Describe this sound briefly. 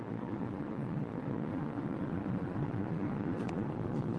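Steady low drone of a car's engine and tyres heard from inside the cabin while driving.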